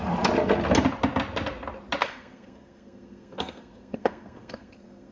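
A kitchen drawer full of crockery rattling open, then a few separate clinks as a ceramic bowl is taken off a stack of bowls and cups.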